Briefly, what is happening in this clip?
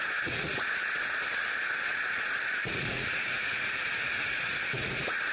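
Loud, dense static-like hiss that fills every pitch.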